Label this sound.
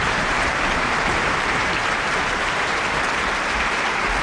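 applause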